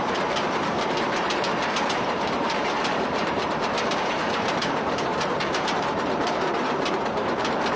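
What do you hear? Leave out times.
Roller coaster train climbing a chain lift hill.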